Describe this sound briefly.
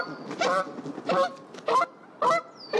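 Canada goose honking in a long series of calls.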